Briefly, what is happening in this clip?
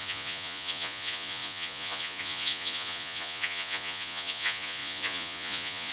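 Shrimp frying in hot oil in a frying pan: a steady sizzle full of small crackles, with the light knocks and scrapes of a utensil turning them.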